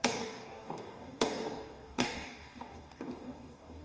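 Hand pliers clicking and tapping against a wall outlet and its wires as the wires are worked onto the terminals. There are three loud, sharp clicks, each with a short ringing tail, among several fainter taps.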